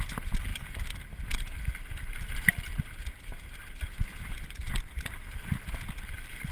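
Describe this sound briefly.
Mountain bike riding down a dirt forest singletrack: a steady low rumble of tyres and wind on the microphone.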